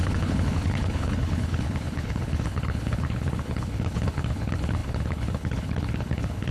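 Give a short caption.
Harley-Davidson Forty-Eight's air-cooled V-twin running loud through Vance & Hines exhausts under throttle.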